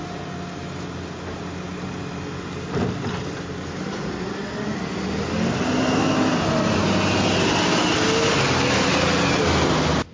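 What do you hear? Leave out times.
Side-loader garbage truck engine running while its lifting arm empties a wheelie bin.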